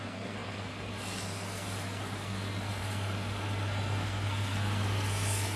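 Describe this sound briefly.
Fish pieces in salted soybean (taucu) sauce cooking in a steel wok on a gas stove, stirred with a metal spoon.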